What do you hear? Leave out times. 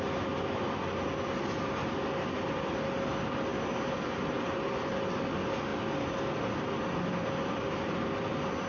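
Steady room noise: an even hiss with a faint constant hum, unchanging throughout.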